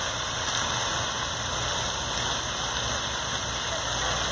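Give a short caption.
Steady, even splashing hiss of a pond's spray fountain, water falling back onto the pond surface.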